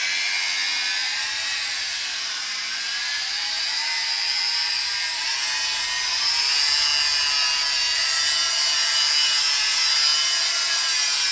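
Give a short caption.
Corded electric rotary polisher spinning a buffing pad on a car's painted door panel, its motor whine wavering in pitch.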